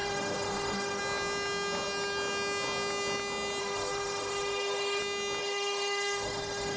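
Crowd applauding, under a steady buzzing tone that runs throughout.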